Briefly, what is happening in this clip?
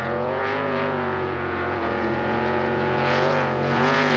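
Desert off-road racing Trophy Trucks and a Class 1 buggy running hard through dirt turns, their engines revving up and down with throttle lifts and gear changes so the pitch swings constantly.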